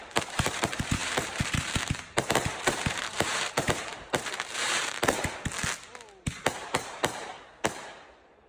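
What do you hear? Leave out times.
Consumer aerial fireworks going off in a rapid barrage.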